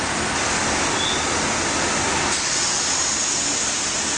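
Coal-fired steam locomotive giving off a steady, loud hiss of steam, with one sharp click about halfway through.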